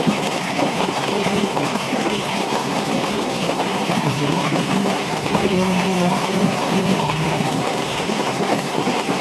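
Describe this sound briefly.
Shallow rocky stream flowing, a steady rush and trickle of water running over stones.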